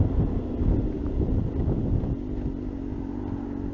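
Suzuki GSX-R sports bike on the move, with wind rush on the helmet microphone, easing off and slowing. About two seconds in the wind noise drops away, leaving a steady, quieter engine note.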